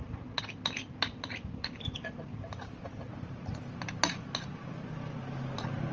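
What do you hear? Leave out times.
Metal spoon clinking and scraping against a ceramic rice bowl while scooping rice.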